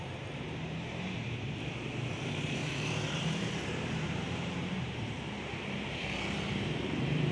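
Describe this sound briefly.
Automatic sliding steel gate closing: its electric gate motor runs steadily as the gate rolls along its ground track, with brief higher-pitched scrapes a few times.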